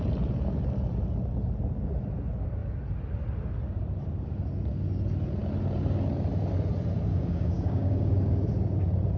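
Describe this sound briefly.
Heavy touring motorcycles riding past one after another, their engines running loud and steady, swelling and fading as each group goes by.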